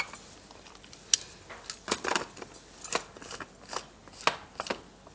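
A mixer-grinder jar and its lid being handled, with a scatter of light clicks and knocks as the lid is fitted on.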